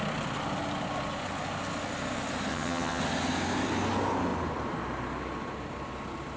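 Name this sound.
vehicle traffic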